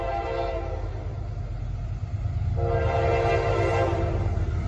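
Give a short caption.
Diesel freight locomotive's air horn sounding in three long blasts.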